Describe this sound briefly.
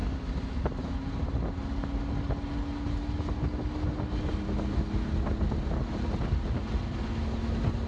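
BMW M2 Competition's twin-turbo inline-six pulling at speed on a race track, its note climbing slowly in pitch over long stretches, under a heavy low rumble of wind and road noise.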